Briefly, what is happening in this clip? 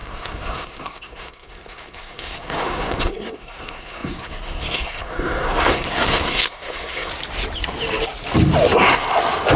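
Water splashing and sloshing at the surface as a largemouth bass is fought on a frog lure and brought to hand.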